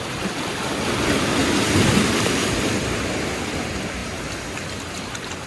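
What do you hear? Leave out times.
Small sea waves washing in over rocks and a pebble beach.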